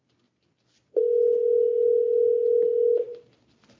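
Telephone ringback tone: a single steady two-second tone, the sign that an outgoing call is ringing at the other end and has not yet been answered.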